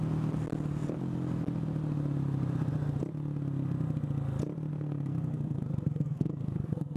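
Honda Grom's 125 cc single-cylinder engine running while the motorcycle is ridden at a fairly steady speed. The note dips briefly three times.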